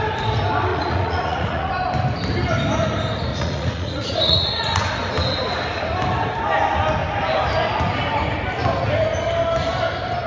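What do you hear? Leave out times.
A basketball bouncing on an indoor court during a game, with steady crowd chatter echoing in a large gymnasium.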